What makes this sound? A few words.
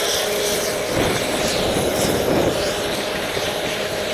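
skiing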